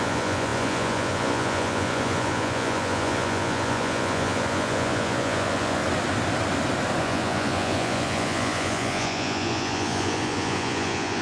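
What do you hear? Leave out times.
Water pouring over a low dam's spillway and churning white below it: a loud, steady rushing.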